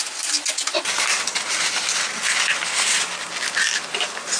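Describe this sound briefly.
Paper coffee filter being creased, opened and pressed into a dripper by hand: crisp, irregular paper crinkling and rustling.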